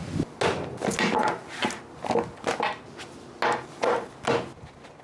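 Knives and a leather knife roll being laid out on a wooden butcher-block cutting board: about ten sharp knocks and clatters at uneven intervals.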